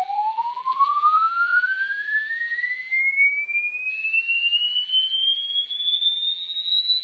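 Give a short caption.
Test tone from a sweep generator.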